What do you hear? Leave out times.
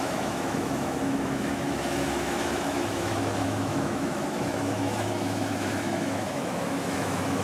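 Yamaha WaveRunner personal watercraft running at speed, its engine pitch rising and falling as it turns.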